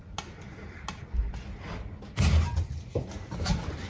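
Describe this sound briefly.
Steel spatulas scraping and tapping on a cold steel rolled-ice-cream pan, pushing frozen ice cream into rolls. Many short clicks and taps.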